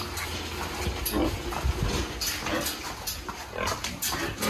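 Pigs grunting in short, scattered calls.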